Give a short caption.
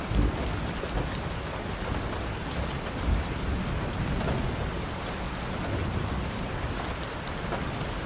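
Steady rain falling on a street and balcony foliage, with several short low rumbles over it.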